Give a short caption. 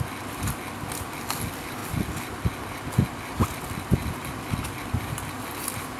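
Handling sounds of hand-sewing a fabric lining into a crocheted bag: small scattered clicks and rustles as the needle and thread are worked through the cloth, over a steady background hiss.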